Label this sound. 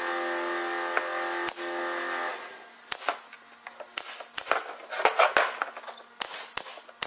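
table saw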